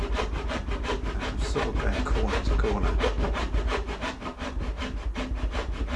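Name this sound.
hand saw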